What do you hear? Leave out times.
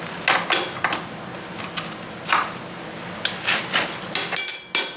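Wrench tightening the rear axle bolts of an ATV: irregular sharp metallic clicks and clinks.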